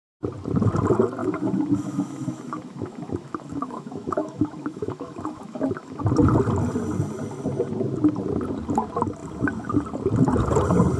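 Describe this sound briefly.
Underwater recording of scuba breathing.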